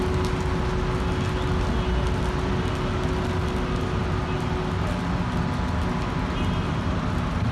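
Steady wash of car traffic on a rain-soaked road, tyres hissing on the wet surface under the rain. A steady low hum fades out about four and a half seconds in, and a single sharp click comes near the end.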